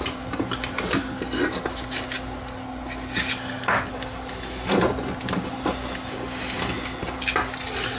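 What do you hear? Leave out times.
Scattered clicks, snips and knocks of hands working on a power strip: steel electrician's scissors at the cord and set down on the bench, the plastic housing and wires handled.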